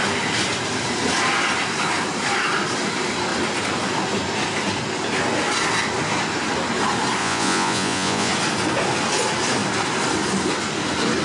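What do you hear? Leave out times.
Norfolk Southern coal train's open-top hopper cars rolling past: a steady rumble and clatter of steel wheels on the rails.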